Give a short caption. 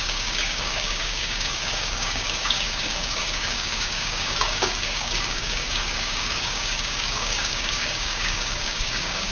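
Pump-fed waterfall splashing steadily into a koi pond, a continuous watery rush, with a few brief sharp clicks and splashes over it.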